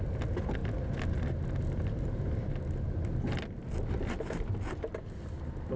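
A car being driven at low speed, heard from inside the cabin: a steady low engine and road rumble with scattered short knocks and rattles.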